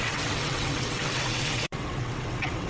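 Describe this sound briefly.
Mashed vegetables and masala sizzling in a hot pan of butter while being stirred with a wooden spatula.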